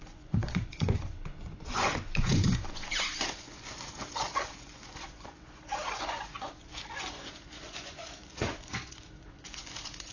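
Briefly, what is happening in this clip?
Cardboard and wrapper packaging of a Tier One baseball card box being torn open and crinkled by hand, in irregular rips and rustles.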